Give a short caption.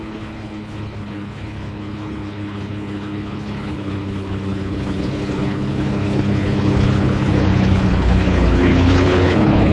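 Can-Am Maverick X3 Turbo RR side-by-side's turbocharged three-cylinder engine running steadily under way, heard on board.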